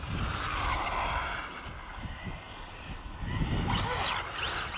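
Electric motor and drivetrain of an Arrma Infraction RC car, a 6S TP motor run on 8S, whining as the car drives on asphalt. From about four seconds in, the whine rises and falls in pitch several times in quick succession as the throttle is blipped.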